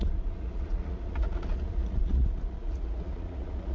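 A car driving slowly along a dirt track: a steady low engine and road drone with a few thumps, one about a quarter second in and another just after two seconds.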